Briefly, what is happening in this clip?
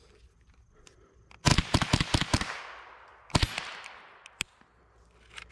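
.22 rifle firing.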